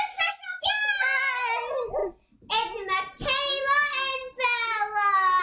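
Young girls singing in high voices, in short held phrases, ending in one long note that slides slowly down near the end.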